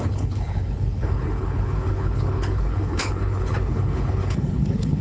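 BRDM-2 armoured scout car's GAZ-41 V8 petrol engine running steadily as the vehicle is driven, its note rising about four and a half seconds in. A short sharp click about three seconds in.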